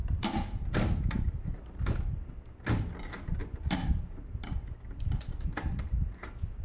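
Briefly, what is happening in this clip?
Plastic clicks and knocks from hands working inside an HP LaserJet Pro MFP M28w printer under its scanner lid, pulling out packing tape. The clicks come irregularly, about a dozen of them.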